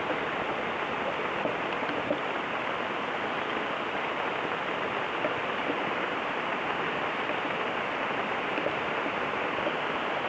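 Heavy rain pouring steadily onto trees and a lawn: a dense, even hiss. A few sharp single taps stand out briefly now and then.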